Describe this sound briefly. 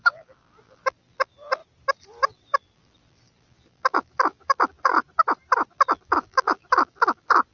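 Female chukar partridge calling.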